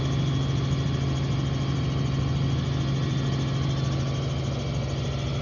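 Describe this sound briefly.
Helicopter cabin noise in flight: a loud, steady drone of engine and rotor heard from inside the cabin.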